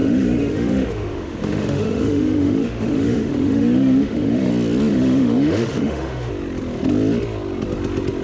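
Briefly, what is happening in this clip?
KTM two-stroke enduro dirt bike engine, revving up and down continually as the throttle is worked. A few sharp knocks from the bike over the rough ground break through.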